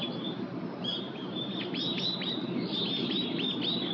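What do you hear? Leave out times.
Small birds chirping and calling in quick, repeated short notes throughout.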